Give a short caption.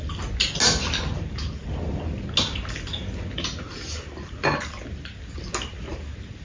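Spoons clicking and scraping against bowls and a frying pan at irregular intervals, with quiet eating sounds in between.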